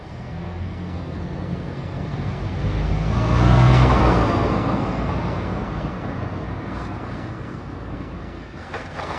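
A motor vehicle driving past on the road, its engine rumble and tyre noise swelling to a peak about three and a half seconds in and then slowly fading away.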